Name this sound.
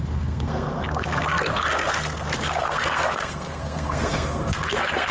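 water splash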